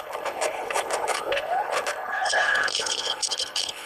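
Metal F-style bar clamps being handled and tightened: sharp clicks and rattles of the sliding jaws on the bars, with a few brief squeaks.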